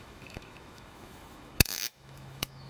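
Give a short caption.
Sharp cracks and pops from a hand tap cutting an M10 × 1.5 thread in 3D-printed titanium, the tap binding and letting go as it is turned in small steps.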